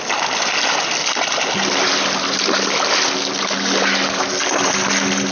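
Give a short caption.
Water splashing and sloshing as a swimmer's front-crawl strokes break the surface of calm sea.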